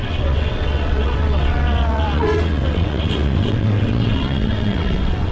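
Busy roadside traffic: engines running with a steady low rumble, a short horn toot about two and a half seconds in, and voices in the background.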